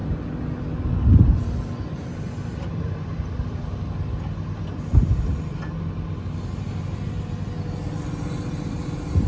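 6.7 Cummins diesel running steadily, powering the hydraulics of an Altec insulated aerial boom as the boom is worked through its stages. Three low thumps come about four seconds apart.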